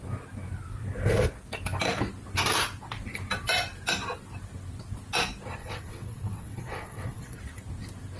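Metal fork and spoon clinking against a glass bowl while stirring and eating noodles: about six sharp clinks, irregular, in the first five or so seconds.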